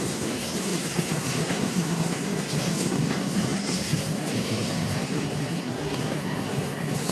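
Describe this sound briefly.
Train cars rolling past on the rails with a steady rumble, wheel clicks over the rail joints and thin high-pitched wheel squeal.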